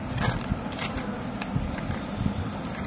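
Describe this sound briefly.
Foil lid of a plastic surprise-toy candy cup crinkling as fingers peel it back.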